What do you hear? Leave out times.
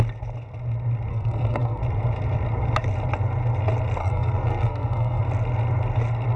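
Riding noise from a bicycle on a wet road, picked up by a handlebar-mounted action camera: a steady low rumble with tyre hiss and scattered clicks and knocks.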